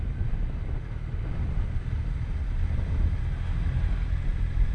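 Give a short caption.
Wind buffeting the moving camera's microphone: a heavy, unsteady low rumble, with a faint whine that slowly slides up and down in pitch.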